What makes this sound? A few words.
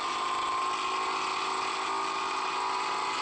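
bicycle engine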